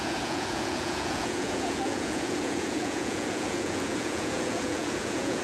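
Steady rush of a rocky river flowing over stones.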